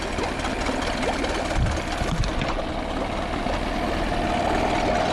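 Small four-stroke outboard motor idling steadily just after a pull start, with a few sharp knocks about one and a half seconds in. It sounds quiet and healthy.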